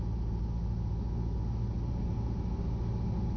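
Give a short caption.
Cessna 150's four-cylinder Continental O-200 engine and propeller droning steadily at approach power, heard from inside the cockpit.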